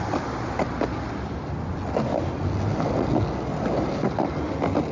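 Skateboard wheels rolling on pavement: a steady low rumble broken by irregular sharp clicks and knocks, one or two a second.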